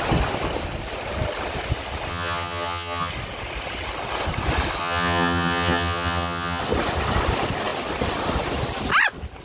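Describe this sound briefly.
Wind and water rushing past a sailing trimaran's hulls, with wind buffeting the microphone.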